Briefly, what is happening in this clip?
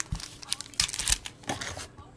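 Foil trading-card packs crinkling and rustling as they are handled and pulled out of a cardboard box.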